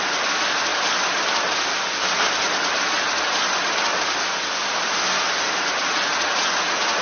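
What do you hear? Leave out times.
Steady rain falling.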